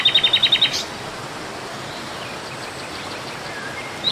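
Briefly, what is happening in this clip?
Songbirds chirping and trilling over a steady rush of falling water.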